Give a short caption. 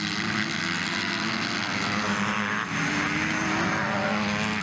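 Several motocross bike engines revving on the track, their pitch repeatedly climbing and dropping as the riders open and close the throttle through the turns.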